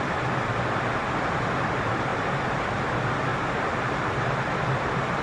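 Steady rushing of flowing stream water, an even hiss with no separate splashes, over a faint low hum.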